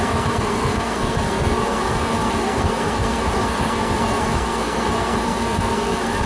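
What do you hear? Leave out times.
2011 Frigidaire FRA052XT7 5,000 BTU window air conditioner running: a steady hum of its fan and airflow with a few steady tones.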